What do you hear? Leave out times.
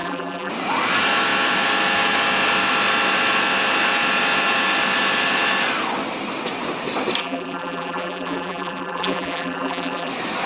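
Richpeace single-head computerized pattern sewing machine running, a steady mechanical drone with a few clicks.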